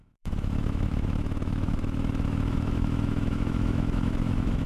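Harley-Davidson Dyna Fat Bob's V-twin engine running steadily while the motorcycle cruises along an open road. It cuts in suddenly about half a second in, after a brief silence.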